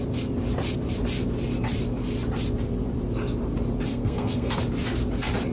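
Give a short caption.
Paintbrush bristles brushing paint onto the flat wooden side panel of a table in quick, repeated back-and-forth strokes.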